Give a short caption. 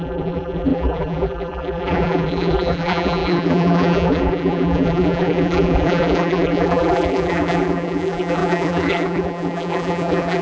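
R188 subway train on the 7 line rolling into an underground station.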